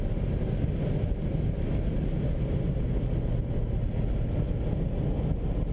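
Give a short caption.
BMW E39 M5's S62 V8 at track pace, heard inside the cabin with tyre and wind noise.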